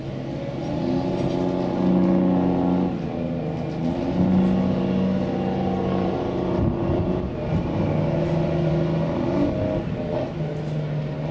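Surf breaking on a rocky shore, under a low, steady engine hum that shifts slightly in pitch every second or two.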